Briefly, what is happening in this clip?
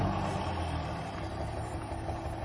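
A large vehicle engine running.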